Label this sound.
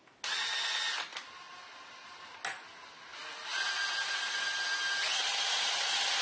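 cordless drill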